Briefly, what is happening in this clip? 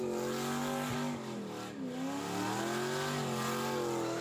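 Third-generation Chevrolet Camaro's engine revved hard through a burnout, its rear tires spinning and screeching on the pavement.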